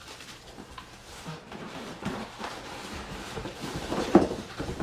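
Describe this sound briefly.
Cardboard and foam packing being handled and lifted out of a turntable's shipping box: rubbing and scraping with several knocks.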